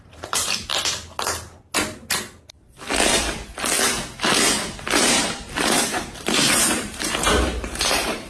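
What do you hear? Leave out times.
Hands pressing and squeezing a large sheet of glossy slime, making a quick run of wet squelches, pops and crackles as air is forced out of the holes.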